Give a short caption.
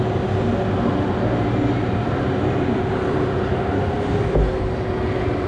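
A steady mechanical drone with a constant hum and a low rumble underneath, from machinery running in an indoor arena.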